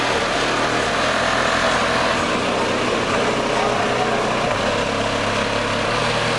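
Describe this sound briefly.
Custom car audio system pounding out loud bass.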